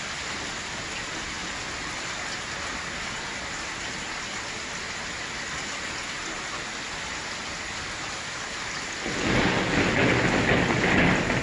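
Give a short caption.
Steady heavy rain.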